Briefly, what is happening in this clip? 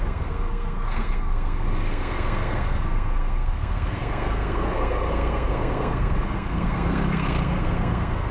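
Steady low rumble of a vehicle riding along a street, with engine and road noise and wind on the microphone.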